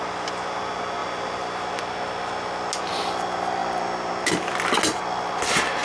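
Unpacking noise: a single light click about three seconds in, then hands knocking and rubbing against styrofoam packing in a cardboard box, with a couple of sharper knocks. A steady low hum runs underneath.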